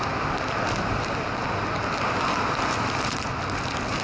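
Hurricane wind and storm-surge waves churning and splashing over a seawall: a steady rushing noise, with wind buffeting the microphone and scattered sharp spatters of spray or rain.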